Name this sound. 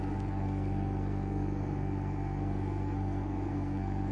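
boat engine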